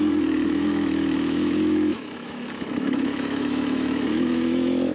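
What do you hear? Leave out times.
Dirt bike engine running under changing throttle.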